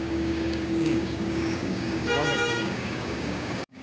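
Street traffic with a steady drone, and a vehicle horn tooting briefly about two seconds in. The sound cuts off suddenly just before the end.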